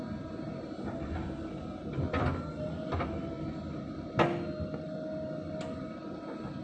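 JCB backhoe loader's diesel engine running steadily with a held whine while the backhoe bucket digs into earth. Four sharp knocks of metal and bucket come at intervals, the loudest a little past halfway.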